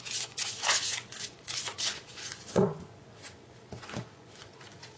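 A deck of tarot cards being shuffled and handled by hand in a run of quick flicks and rustles, then one thump a little past the middle and two light taps after it.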